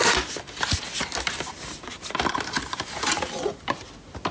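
A cardboard box being handled: its end flap pulled open and a clear plastic water bottle slid out, giving a run of irregular scrapes, rustles and light knocks of card against plastic, loudest near the start.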